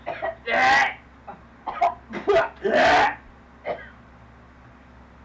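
A person coughing and clearing the throat in a run of about six rough bursts, the loudest about a second in and about three seconds in, as a reaction to eating a rotten-egg-flavoured Bean Boozled jelly bean.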